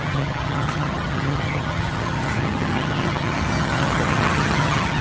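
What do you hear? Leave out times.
Busy street traffic, mostly motorbikes and cars running past, mixed with the chatter of a crowd of people, a steady din throughout.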